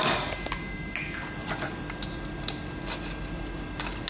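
A sharp crinkling rustle as the thin metal-foil heat-shield wrap round an egg is handled on paper towel, fading within about half a second, followed by scattered light clicks and ticks.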